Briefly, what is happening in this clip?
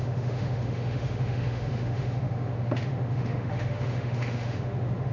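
Steady low machine hum, with scattered knocks and clatter of raw beef ribs and a plastic scoop being handled in stainless steel pans.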